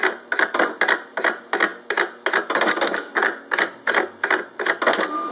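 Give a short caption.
HP7475A pen plotter running its built-in test plot: rapid, uneven clicking and whirring as the pen carriage and paper drive dart back and forth drawing hatched fill and lettering.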